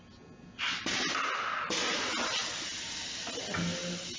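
Truck air brake dash control valves, the yellow parking brake and red tractor protection knobs, pushed in with two sharp clicks about a second apart. Then a steady hiss of compressed air that slowly fades as the tractor and trailer parking brakes release.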